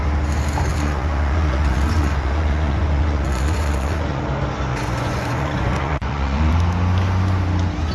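Steady low drone of a running engine on a construction site, cutting out for an instant about six seconds in.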